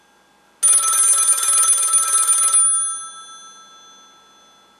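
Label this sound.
telephone bell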